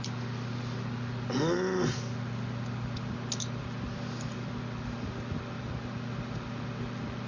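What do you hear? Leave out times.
Light metal clicks of a hook pick prying at a tight retaining ring inside a ratchet head, over a steady low hum.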